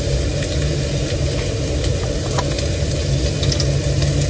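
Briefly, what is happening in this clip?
Diced onions sizzling steadily in a small steel pan on a portable gas stove.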